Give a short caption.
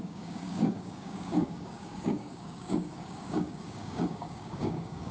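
Coaches rolling along the rails, cut off suddenly.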